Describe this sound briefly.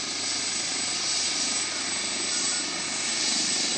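AgustaWestland AW139 helicopter coming in low along the runway, its rotor and twin turboshaft engines growing steadily louder as it nears. A thin high turbine whine rides over the rotor noise.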